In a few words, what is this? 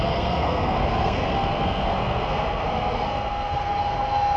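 jet engine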